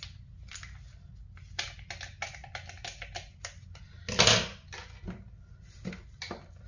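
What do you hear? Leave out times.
Crinkling and rustling of an instant coffee packet as it is handled and emptied into a plastic blender cup: a run of short, irregular crackles.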